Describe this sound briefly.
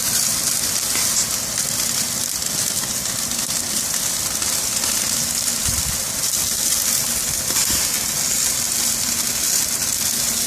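Chicken drumsticks sizzling on a charcoal grill over burning coconut-shell charcoal: a steady crackling hiss.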